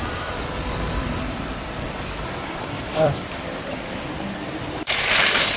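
Forest insects trilling: a steady high-pitched chirring chorus, with a few short pulsed calls early on. A brief pitched call comes a little past three seconds in. About five seconds in there is an abrupt cut to a different insect chorus, with a short rustle.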